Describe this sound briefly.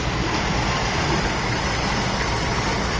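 Steady low rumble of a boat's engine running, mixed with water churning.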